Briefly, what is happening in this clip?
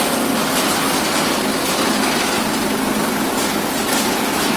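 Betel (areca) nut cutting plant running: belt-driven cutting machines, vibrating double-deck grading screens and bucket elevators make a steady, loud mechanical din with a dense clatter of rattles and clicks.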